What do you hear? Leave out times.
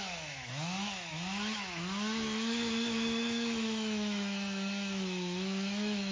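Two-stroke gasoline chainsaw revving up and cutting into a large tree stump.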